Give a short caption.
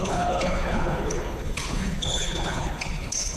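Badminton rally in a large, echoing sports hall: repeated sharp clicks of rackets striking the shuttlecock and thuds of players' feet on the wooden court.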